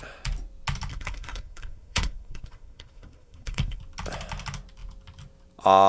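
Computer keyboard typing: irregular runs of key clicks, with pauses between them. A man's voice starts a drawn-out sound near the end.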